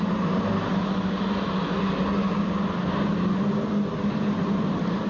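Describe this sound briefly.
A pack of saloon stock cars racing, their engines blending into one steady drone with no single car standing out and no clear impacts.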